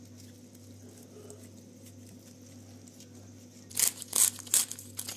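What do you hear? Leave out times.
Raw scaled fish fillets handled with gloved hands on a wooden cutting board: a few quiet ticks over a low steady hum.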